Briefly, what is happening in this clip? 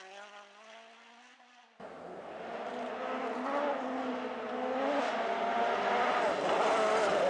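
Three World Rally Cars, 1.6-litre turbocharged four-cylinders, passing at speed one after another on a gravel stage, their engines revving hard, pitch rising and dropping with throttle and gear changes, over the hiss of tyres on gravel. The first is already fading away.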